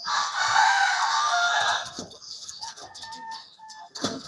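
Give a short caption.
Rock pigeons cooing while they peck and walk on a corrugated metal roof, with sharp taps and clicks on the metal.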